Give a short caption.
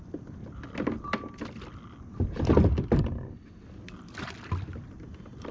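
Irregular knocks, taps and clatters of a landed bass and fishing gear being handled in a plastic kayak.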